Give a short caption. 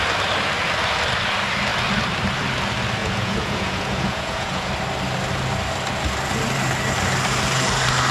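HO-scale model trains running on the layout.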